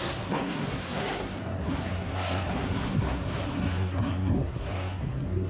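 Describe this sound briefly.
Boat underway through a choppy sea: a steady low engine hum under water rushing and slapping against the hull, with wind buffeting the microphone in repeated gusts.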